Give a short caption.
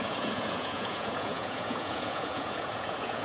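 Fast floodwater rushing over a submerged embankment road into flooded paddy fields.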